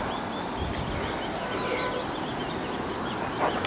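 Small birds chirping faintly over quiet outdoor ambience, with one brief bump near the end.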